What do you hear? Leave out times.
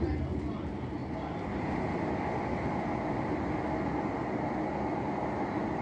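MTR M-Train electric train heard from inside the passenger car while running along the line: a steady loud rumble from the wheels on the track.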